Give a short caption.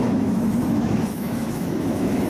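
Intermodal freight train's container cars rolling past close by: a steady rumble of steel wheels on rail, with occasional knocks at rail joints and a faint high-pitched squeal that comes and goes.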